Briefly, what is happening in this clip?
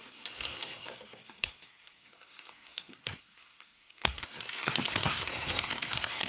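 Dry wood and branches cracking and snapping.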